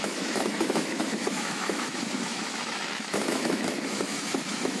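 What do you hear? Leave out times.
Fireworks display going off as a rapid barrage of bangs and crackling bursts.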